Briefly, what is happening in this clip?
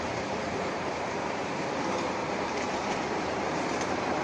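Steady running noise of a metal-turning lathe and workshop machinery, an even rumble with a faint whine in it that holds unchanged throughout.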